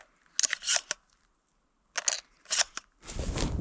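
A few short crunches and rustles from steps in dry fallen leaves and from handling of the chest-mounted camera rig and gun sling. About three seconds in, a heavier, continuous rustling and rubbing starts close to the microphone.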